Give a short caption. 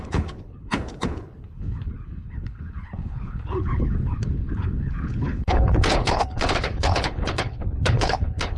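Rapid shotgun fire from several hunters in three volleys.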